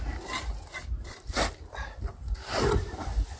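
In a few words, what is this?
wood scraping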